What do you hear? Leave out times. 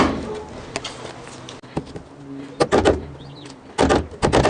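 Power tools in turn on pine planks. Early on there is a quick run of about ten sharp knocks.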